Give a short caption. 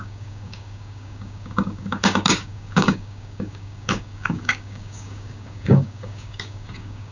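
Irregular small clicks and taps from a precision screwdriver, tweezers and tiny screws against the plastic back case of a Casio fx-3600Pv calculator, as the case screws are taken out to reach the battery.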